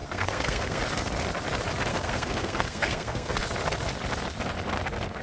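Loud wind buffeting the microphone from the window of a moving Rhaetian Railway narrow-gauge train, gusting unevenly, with the train's running noise underneath.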